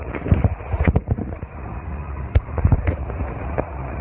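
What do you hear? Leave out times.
Heavy rain and road traffic on a wet street: a steady rushing hiss of rain and tyres over a low engine rumble.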